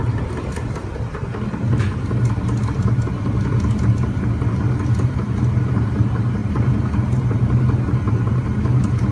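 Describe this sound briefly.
Homemade magnet-engine machine running: flywheel, crankshaft and linkages turning, with a steady low hum and a continuous light mechanical clicking and rattling.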